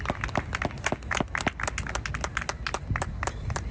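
Spectators clapping close to the microphone: a quick, irregular run of sharp hand claps that thins out near the end.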